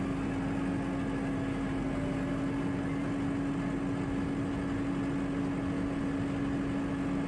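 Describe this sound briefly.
Farm tractor's diesel engine running at a steady speed, a constant drone with one strong steady tone.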